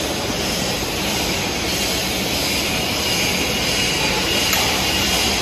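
Steady workshop machinery noise, an even rushing hum with no break, with two faint clicks, one just after the start and one about four and a half seconds in.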